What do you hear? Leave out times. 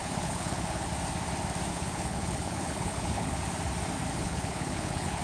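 Steady background noise, a constant low rumble with hiss, like distant road traffic, with no distinct events.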